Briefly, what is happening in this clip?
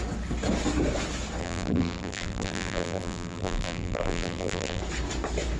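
Plastic wrapping rustling and packaging knocking as monitor parts are lifted out of a styrofoam-packed cardboard box: scattered short knocks and rustles.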